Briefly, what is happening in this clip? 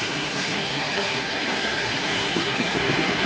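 A train passes close by.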